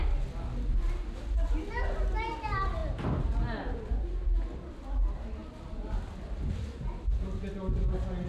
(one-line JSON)
{"title": "masumoto - inside castle - masumoto - inside castle 02", "date": "2010-07-26 09:28:00", "description": "atmosphere inside the wooden castle. peoples bare feet on the wooden ground and the sound of plastic bags where they carry their shoes while talking\ninternational city scapes - social ambiences", "latitude": "36.24", "longitude": "137.97", "altitude": "597", "timezone": "Asia/Tokyo"}